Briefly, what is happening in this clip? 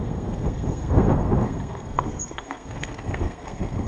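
Mountain bike rattling and clattering as it rides down a rough dirt and stone trail, with irregular knocks from the bumps over a low rumble of tyre noise.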